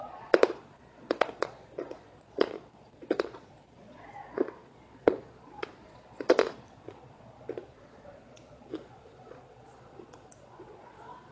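Close-up chewing of something hard: sharp crunches and mouth clicks at irregular intervals, about two a second at first, growing sparser and fainter in the last few seconds.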